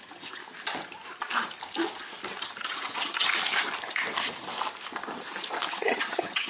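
Staffordshire Bull Terrier puppies suckling from their mother: many small wet smacks and clicks, with paws scrabbling on tile. A short low falling vocal sound comes near the end.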